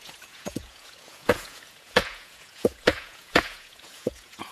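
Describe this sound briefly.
Geologist's hammer striking a stone nodule to crack it open: a few light knocks.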